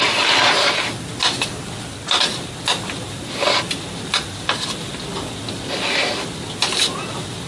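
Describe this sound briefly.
Irregular light clicks and taps against a stainless steel cake ring, with short spells of soft rustling, as hands press a chocolate sponge layer down inside it.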